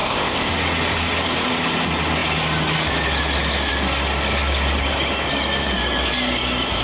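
Narrow-gauge steam locomotive pulling a train away, with a steady loud hiss of steam escaping around its cylinders.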